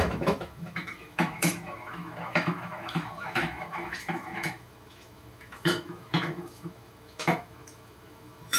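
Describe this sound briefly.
Mugs and a teaspoon clinking.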